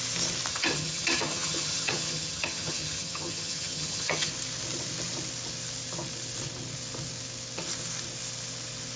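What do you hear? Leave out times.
Onion, garlic, ginger, lemongrass and turmeric sizzling in olive oil in a stainless steel pot, stirred with a wooden spoon.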